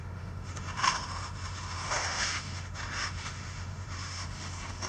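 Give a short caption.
Tissue wiping and rubbing inside a motorcycle cylinder bore in irregular scraping swishes, with a steady low hum underneath.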